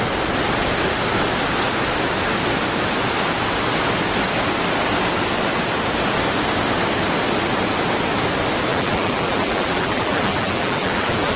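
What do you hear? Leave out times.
A mountain stream rushing over boulders: a loud, steady rush of water.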